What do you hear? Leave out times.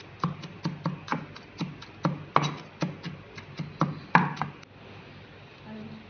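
Cleaver chopping garlic on a wooden cutting board.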